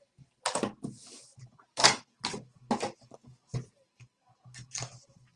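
Hands handling a trading card box and its sealed pack of cards: a string of sharp taps and knocks with short rustles as the pack is lifted out of the box and moved about on the table.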